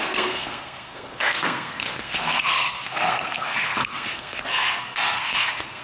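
Indistinct vocal noises and scuffling movement, with a sharp knock about four seconds in.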